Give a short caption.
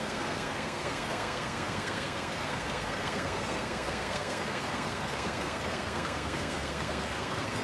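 Heavy rain falling steadily on the leaves of trees and shrubs, a dense, even hiss of rain that does not let up.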